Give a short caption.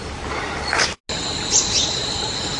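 Outdoor ambience.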